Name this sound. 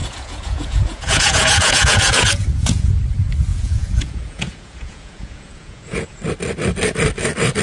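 scraping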